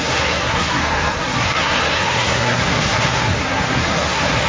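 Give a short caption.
Liebherr 974 demolition excavator's diesel engine running steadily under load.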